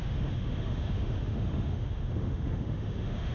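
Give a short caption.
4WD driving on soft beach sand: a steady, loud low rumble of the engine and tyres, mixed with wind buffeting the microphone.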